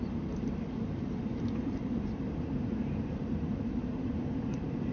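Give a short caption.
Steady low rumble of an Airbus A380's engines and rushing air, heard inside the passenger cabin during the climb just after takeoff.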